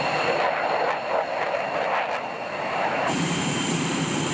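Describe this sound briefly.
Twin General Electric F404 turbofan engines of an F/A-18 Hornet running on the ground: a steady loud jet noise with a high whine.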